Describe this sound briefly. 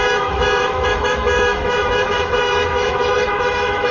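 Many car horns honking at once, long and overlapping without a break over loud street traffic, the honking of a street celebration.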